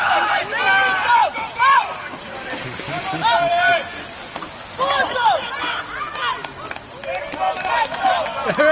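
Spectators shouting indistinct, excited encouragement at a cycle speedway race in short, high-pitched calls. Near the end comes one long call falling in pitch.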